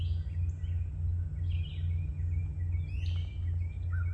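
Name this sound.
bird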